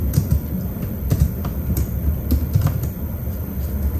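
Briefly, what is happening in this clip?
Typing on a compact wireless keyboard with round keycaps: quick, irregular clicks of the keys being pressed, continuing through.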